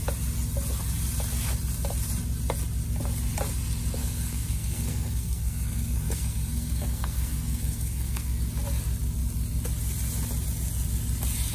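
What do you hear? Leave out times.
Scrambled eggs and chopped steak sizzling in a square nonstick pan while a plastic spatula stirs and scrapes through them, with many small scraping clicks. Under it runs a steady low hum.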